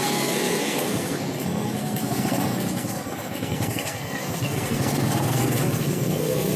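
An engine running steadily with a low hum, growing louder about five seconds in, typical of a motorcycle or other motor vehicle close by.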